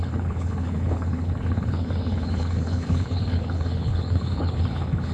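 A steady low engine drone, a motor running evenly out of sight, under open-air ambience.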